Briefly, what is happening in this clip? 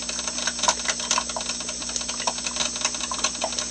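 GE / Black & Decker Spacemaker 10-cup drip coffee maker brewing: rapid, irregular clicking and sputtering pops over a steady hum.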